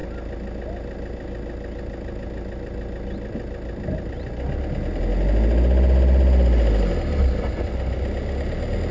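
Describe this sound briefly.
A car driving on a winding mountain road, heard from a camera mounted on its hood.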